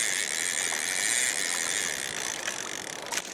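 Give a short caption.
Seawater sloshing and splashing against the hull of a Hobie Adventure Island sailing kayak under way, with a few sharper slaps of water.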